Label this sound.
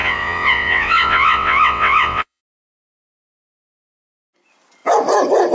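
goose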